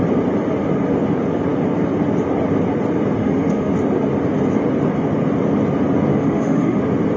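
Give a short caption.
Steady jet-airliner cabin noise heard from a seat over the wing: the engines running and air rushing past the fuselage as an even rumble, with a faint steady hum on top.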